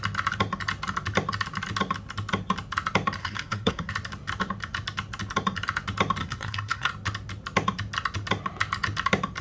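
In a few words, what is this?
computer keyboard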